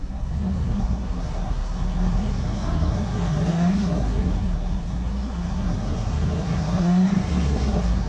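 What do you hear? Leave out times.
The 5.3-litre V8 of a 2004 Chevrolet SSR running, heard from behind its dual exhaust. It is revved up several times from idle.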